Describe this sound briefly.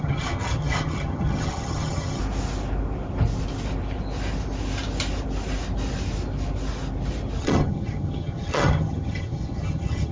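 Clicks, knocks and rubbing from a kitchen range hood being handled as its exhaust filter is changed.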